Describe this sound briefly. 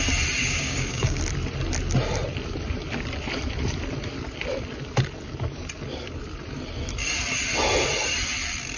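Mountain bike coasting down a dirt singletrack: a steady hiss and rumble of the tyres on dirt and leaf litter, the rear freehub ratcheting, and short sharp knocks and rattles as the bike goes over bumps.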